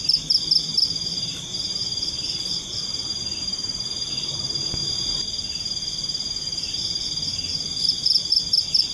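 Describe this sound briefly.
Tropical night-time forest chorus of calling insects and frogs: a steady high-pitched drone over a regular pulsing chirp.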